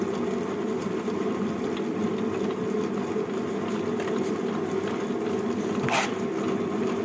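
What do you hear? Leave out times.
Cow dung log making machine running steadily, a loud even mechanical hum as it extrudes a continuous log of compressed cow dung through its nozzle. A few short sharp knocks stand out over the hum.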